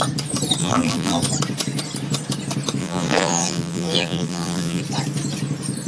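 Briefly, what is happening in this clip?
Dry brown paper bag being torn and crumpled into a compost bucket.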